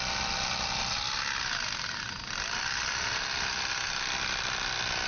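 Rapala corded electric fillet knife running, its motor buzzing steadily as the reciprocating blades cut into a fish. A little past two seconds in, the motor's pitch sags and the sound dips briefly, then comes back up.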